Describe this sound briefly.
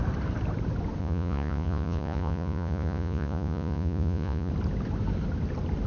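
Steady low outdoor rumble at the water's edge, with faint, scattered small clicks and splashes.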